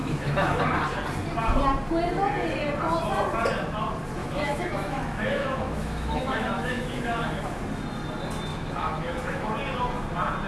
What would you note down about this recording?
Burger shop where they also sell nachos, hot dogs, milkshakes, and stuff like that. You can hear them preparing milkshakes, customers chatting at a nearby table, the cutting of plastic bags to pack the food to go, and the televisions on. I made this recording on june 11th, 2022, at 9:58 p.m. I used a Tascam DR-05X with its built-in microphones. Original Recording: Type: Stereo, Negocio de hamburguesas donde también venden nachos, perros calientes, malteadas y cosas de esas. Se alcanza a escuchar que están preparando malteadas, clientes platicando en una mesa cercana, el corte de bolsas de plástico para empacar la comida para llevar y las televisiones prendidas. Esta grabación la hice el 11 de junio 2022 a las 21:58 horas. Usé un Tascam DR-05X con sus micrófonos incorporados.